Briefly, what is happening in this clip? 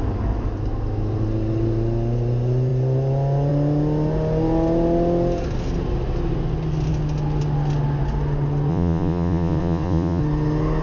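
Ford Focus RS engine heard from inside the cabin, accelerating hard on track.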